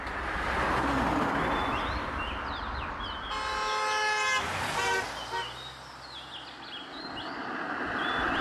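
Road vehicles passing by, the first swelling and fading about one and a half seconds in and another approaching near the end. In between, a vehicle horn gives one blast of just under a second, then two short toots.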